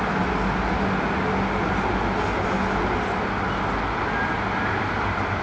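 Steady city street traffic: an even wash of passing-car noise with a faint low hum.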